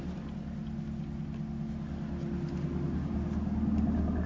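Chevrolet Camaro's engine idling steadily, an even low rumble.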